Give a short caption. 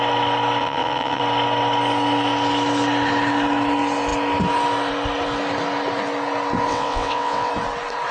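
Chugger brewing pump running steadily, whirlpooling water in a stainless steel brew pot: a constant hum of several steady tones over the rush of the swirling water. The pump's vibration is carried into the half-full pot, which acts a little like a bell.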